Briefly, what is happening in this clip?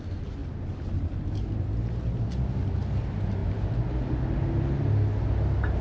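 Street traffic.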